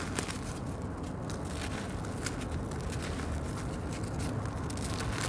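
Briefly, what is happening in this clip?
Dry sand-cement chunks crunching and crumbling in bare hands, with gritty grains crackling and trickling down.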